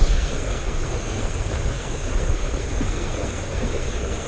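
Shallow river water flowing and burbling, with wind buffeting the microphone, heaviest in the first second and then easing.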